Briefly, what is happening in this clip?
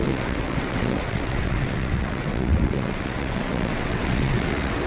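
Airflow rushing over the onboard camera microphone of a Parkzone Radian glider in flight: a loud, steady rushing noise that swells and dips, with no motor tone.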